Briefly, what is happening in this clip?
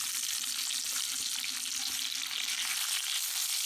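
Bacon sizzling in a cast iron skillet over campfire coals, a steady high hiss with many small crackling pops of spitting fat.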